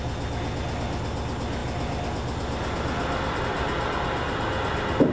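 Laundrette washing machine running with a steady low hum that grows a little louder, then a sudden heavy thump about four and a half seconds in, followed by a few smaller knocks.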